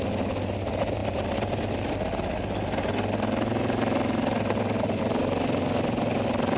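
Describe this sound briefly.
Suzuki DR650 single-cylinder four-stroke motorcycle engine running steadily while riding a rough dirt trail, its revs rising and falling a few times with the throttle.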